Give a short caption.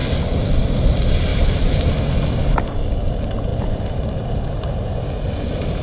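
Food sizzling on the hot plate of a small portable gas grill, a steady hiss with scattered light clicks from handling.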